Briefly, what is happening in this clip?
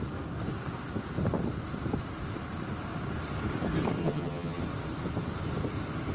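Steady rumble of a moving bus, engine and road noise together with rushing air, heard from inside the cabin.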